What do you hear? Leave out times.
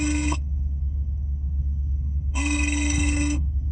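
Panasonic refrigerator's automatic ice maker filling its tray with water, with a steady low hum throughout.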